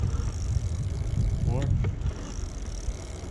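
Bafang BBS02 750 W mid-drive e-bike motor running at pedal-assist level three, its high whine coming and going in surges, over a steady low rumble.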